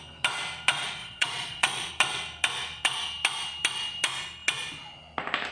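A hammer tapping repeatedly on a steel spark-plug box spanner, about twelve sharp ringing metal strikes at roughly two a second. The taps are meant to shock a seized spark plug loose from an aluminium cylinder head.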